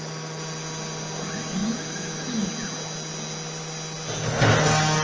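Sainsmart Genmitsu 3018 PROver desktop CNC router starting its job: the spindle motor runs with a steady hum, and the stepper motors move the carriage with brief rising and falling whines. About four and a half seconds in, the machine's sound gets suddenly louder.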